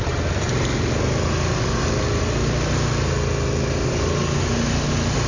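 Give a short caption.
Polaris Sportsman 1000 ATV's twin-cylinder engine running as the quad crawls over rocks and through mud.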